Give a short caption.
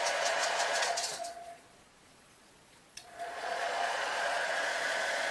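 Handheld hair dryer running with a steady whir and a constant tone.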